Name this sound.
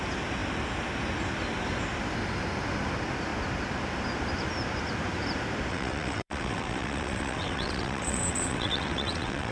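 ambient noise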